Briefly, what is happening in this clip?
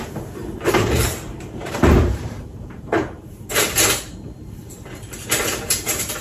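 A series of short knocks and clatters of kitchen cupboards and drawers being opened and shut while someone rummages, about eight sharp knocks at irregular intervals.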